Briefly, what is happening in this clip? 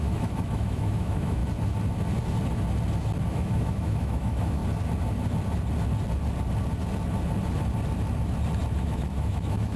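Steady drone of a DXC-class diesel-electric locomotive's engine, heard inside the cab while under way, mixed with wheel and rail running noise.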